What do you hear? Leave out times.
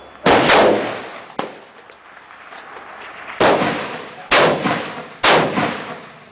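20-gauge shotgun shots mixed with the bangs of 14.5 mm artillery simulators exploding on impact downrange.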